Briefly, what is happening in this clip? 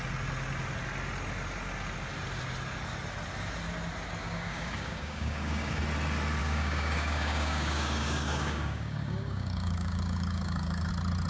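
Engines of the tractor and tow vehicles moving boat trailers, running at idle and low revs.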